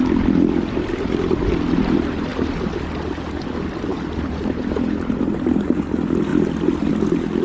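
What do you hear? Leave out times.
Small electric trolling motor running at full throttle as it pushes a kick boat.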